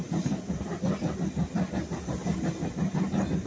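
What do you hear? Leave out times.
Steam-hauled heritage train on the move, heard from aboard a carriage: a steady low rumble with a rapid, uneven rattle of wheels and coach.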